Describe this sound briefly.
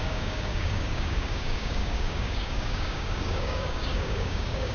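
Birds calling.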